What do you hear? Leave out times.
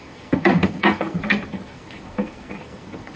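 A plastic hook being handled and fitted onto the edge of a kitchen cabinet door: a dozen or more sharp clicks and taps at irregular intervals, with knocks from the cabinet and the utensils beside it.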